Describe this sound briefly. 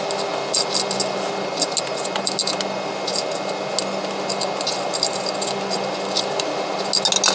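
Small hard plastic model-kit parts clicking and rattling as they are handled, picked out of a clear plastic case and pressed together: scattered sharp clicks and short rattling clusters.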